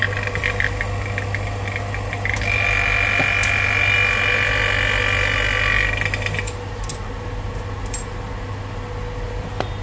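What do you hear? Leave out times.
Nasan Supa Lite Max phone-screen laminating machine running with a steady low hum and a hiss of air.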